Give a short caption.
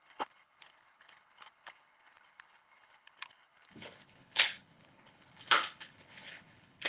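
A knife cutting through cardboard.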